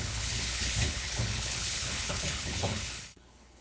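Mushrooms and broccoli sizzling in oil and butter in a wok while being tossed and stirred with a spatula, with a few light scrapes against the pan. The sizzle cuts off abruptly a little after three seconds in.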